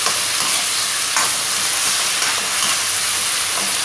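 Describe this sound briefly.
Chopped tomatoes, garlic and green onions sizzling in hot oil in a wok, with a steady hiss. A metal spoon scrapes and clinks against the pan at irregular moments as the mixture is stirred.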